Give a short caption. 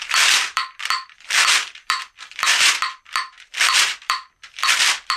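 Shekere, a beaded gourd shaker, played in a steady repeating swish rhythm, the 'kachan' accent pattern used in Cuban rumba. Sharp wooden clicks from claves run along with it.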